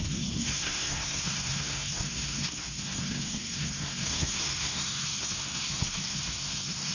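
Marinated chicken thighs sizzling on a hot grill pan as more pieces are laid down. The sizzle gets louder about a second in, with a few faint ticks.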